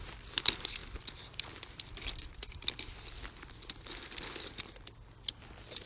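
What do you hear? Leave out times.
Quechua Quick Hiker Ultralight 2 tent's polyester flysheet rustling and crinkling as it is pulled out of its bag and spread on the ground.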